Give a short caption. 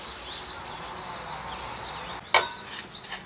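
Birds chirping outside.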